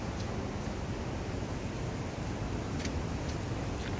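Steady rushing roar of Eagle Creek's whitewater and falls in the gorge below the trail.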